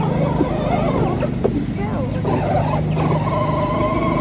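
Young chickens making short, soft calls as they peck at tomato scraps, with a steady low hum underneath.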